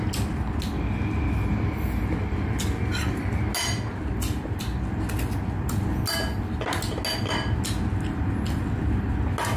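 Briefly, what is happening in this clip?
Close-miked eating: chewing and mouth smacks, with short, sharp clicks and clinks of food and fingers against a plate scattered irregularly, over a steady low background hum.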